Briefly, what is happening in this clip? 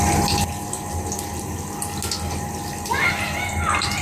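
Raw samosas frying in oil kept only moderately hot: faint bubbling and sizzling with scattered small pops.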